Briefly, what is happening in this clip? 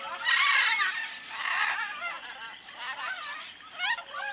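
Tropical forest ambience: many birds chirping and whistling, with several loud calls standing out, over a faint steady high-pitched tone.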